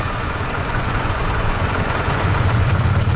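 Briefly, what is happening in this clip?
Fire trucks' diesel engines rumbling as they drive slowly past.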